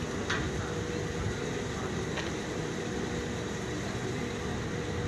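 Steady mechanical hum of an engine running, with two faint clicks about half a second and two and a half seconds in.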